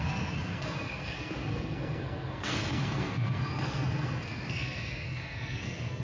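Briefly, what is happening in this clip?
Badminton rackets hitting shuttlecocks and players' shoes landing on a wooden court floor: a scattered series of sharp hits.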